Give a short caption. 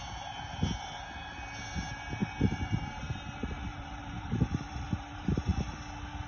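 Battery-powered electric air pump running steadily with a buzzing hum as it inflates an inflatable kayak chamber through its valve. Irregular low rumbles and thumps run over it.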